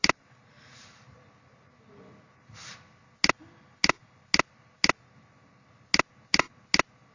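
Sharp, isolated clicks of a computer mouse or keyboard while working in Photoshop. There are two clicks at the start, then after a pause of about three seconds a run of eight more, roughly two or three a second.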